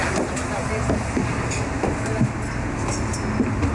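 Inside a double-decker bus: the engine running as a steady low rumble, with scattered rattles and knocks from the bodywork and fittings.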